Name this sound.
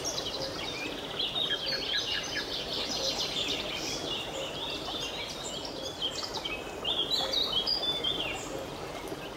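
birds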